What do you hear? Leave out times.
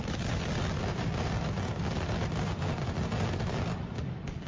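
Mascletà firecracker barrage in full fire: a continuous rapid, dense run of loud firecracker explosions.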